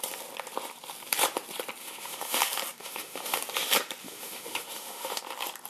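Crinkly yellow plastic wrapping being handled and peeled apart: an irregular crinkling with several louder crackles.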